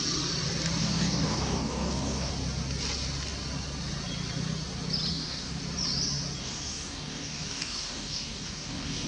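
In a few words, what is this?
vehicle engine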